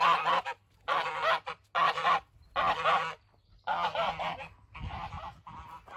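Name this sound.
goose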